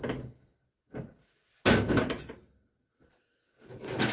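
Hammer tapping spindle shafts down through their new bearings and spacers in a steel mower deck: a few sharp metallic knocks, the loudest about two seconds in.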